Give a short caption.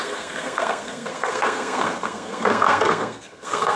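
Tools being handled on a plywood sheet.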